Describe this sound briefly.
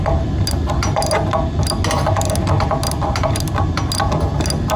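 Hand ratchet wrench clicking in irregular runs as its socket turns out a broken exhaust-manifold stud on a Honda Ape 50 cylinder head, working the stud by a nut welded onto it.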